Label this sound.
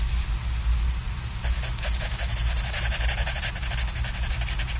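pencil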